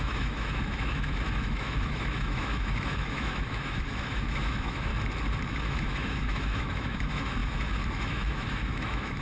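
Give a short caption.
Steady wind rush on a jockey's helmet-camera microphone as a racehorse gallops at workout speed on a dirt track. Two sharp clicks come late on.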